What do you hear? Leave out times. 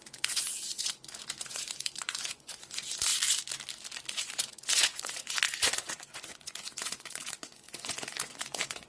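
Foil wrapper of a trading card pack crinkling and tearing as it is opened by hand.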